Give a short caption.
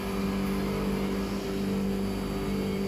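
Steady low electrical hum.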